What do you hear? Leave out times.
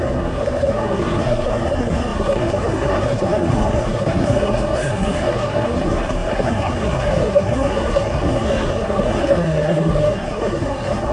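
Norfolk Southern freight train's cars rolling past at a grade crossing: steady wheel-on-rail noise with a high, held squeal and a few sharp clicks.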